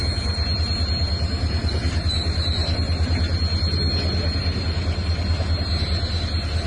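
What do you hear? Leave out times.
Low, steady rumble of a freight train of flat wagons rolling slowly past, with a thin steady high whine over it.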